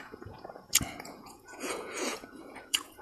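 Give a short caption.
A person chewing food with the mouth close to the microphone: irregular wet smacks, clicks and light crunches.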